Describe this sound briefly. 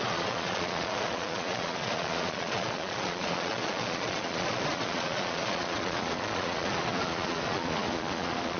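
Water pouring down the rock face of a decorative fountain.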